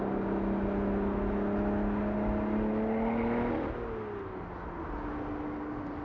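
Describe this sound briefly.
Lotus Evora's 3.5-litre V6 through a loud aftermarket PbRacing exhaust, heard from inside the car.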